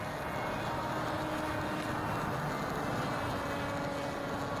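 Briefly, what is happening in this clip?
Skywalker 1880 electric RC plane in flight, its brushless motor and APC 9x6 pusher propeller running steadily: a droning hum of a few held tones over a hiss.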